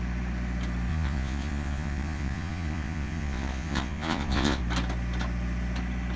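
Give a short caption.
2008 New Holland LB95B backhoe loader's diesel engine running steadily as the backhoe boom and bucket are worked.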